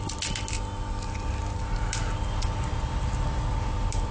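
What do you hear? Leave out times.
Scattered sharp clicks and small cracks as a thin blade pries the cracked front glass off a Samsung Galaxy J2 (2016) display and the glass breaks away in pieces. A steady hum runs underneath.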